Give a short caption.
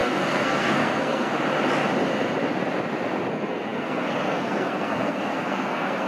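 Class 43 HST passing close by: the coaches and rear power car rumble and rattle over the rails.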